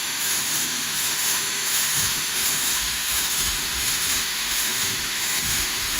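Model 583 series electric train running along its track: a steady hissing running noise with a faint, even motor hum underneath.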